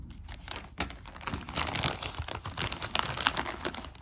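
Thin clear plastic bag crinkling and rustling in the hands, an irregular crackle that thickens about a second in.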